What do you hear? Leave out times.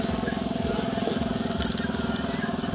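A small engine running steadily with a rapid even pulse. A metal spatula clinks against an aluminium wok a couple of times as it stirs.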